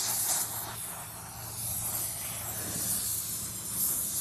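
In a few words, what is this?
cutting torch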